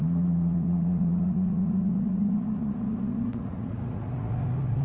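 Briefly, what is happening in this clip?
Toyota Altezza's Speeduino-run 3S-GE four-cylinder engine pulling under load while driving, heard from inside the cabin.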